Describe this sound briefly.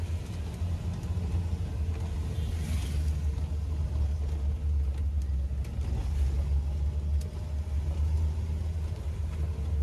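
Maruti Suzuki Gypsy King driving on wet streets, heard from inside the cabin: a steady low rumble of engine and road noise.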